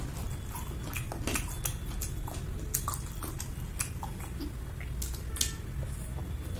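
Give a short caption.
Close-up mouth sounds of a person chewing food with the mouth closed: scattered short wet clicks and smacks, over a steady low hum.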